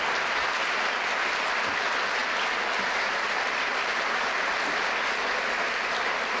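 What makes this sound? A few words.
audience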